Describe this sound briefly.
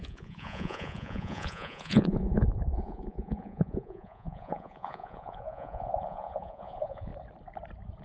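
Water sloshing and lapping against an action camera held at the surface of a lagoon.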